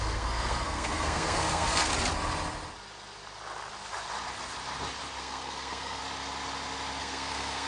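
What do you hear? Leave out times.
Scania SBAT 111S (Tgb 40) military 6x6 truck's turbocharged six-cylinder diesel running as the truck drives.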